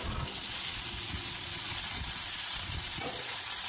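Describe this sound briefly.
Sausage links and ground breakfast sausage sizzling in grease on a Blackstone 28-inch steel griddle. A metal spatula scrapes and clicks against the griddle top now and then.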